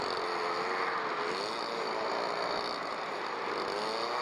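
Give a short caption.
Steady outdoor noise of a taxiing Airbus A380's jet engines mixed with road traffic.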